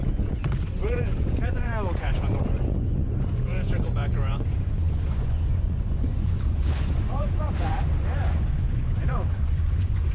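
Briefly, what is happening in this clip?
Wind rumbling on the microphone over the low, steady hum of a boat's outboard motor, with short voice calls now and then.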